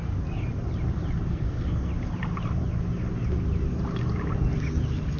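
Steady low rumble of open water and wind around a small fishing boat, with faint high chirps scattered through.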